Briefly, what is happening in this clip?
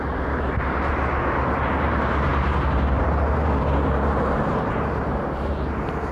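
Outdoor traffic noise.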